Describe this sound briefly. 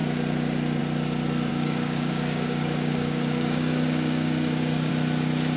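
Portable generator and air compressor running steadily, charging the air cannon's pressure system.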